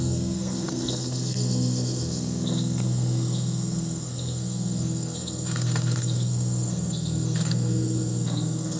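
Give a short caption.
Outdoor summer ambience: a steady high-pitched insect drone under the low, wavering wing hum of a ruby-throated hummingbird hovering at a nectar feeder.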